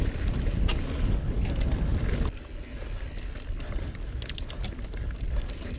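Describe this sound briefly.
Wind buffeting an action camera's microphone, over the rumble and rattle of a mountain bike riding fast on a dirt singletrack, with scattered clicks from the trail.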